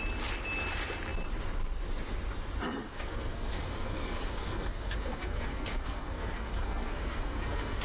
getting off train and leaving Weymouth station